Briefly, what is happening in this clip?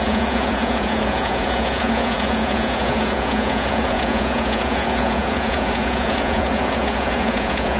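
Stick welding with a 7018 rod at about 130 amps.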